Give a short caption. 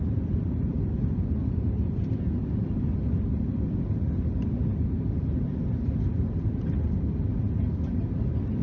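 Airbus A321-200 cabin noise during the climb after take-off: the steady, low roar of engines and rushing air heard from a window seat over the wing.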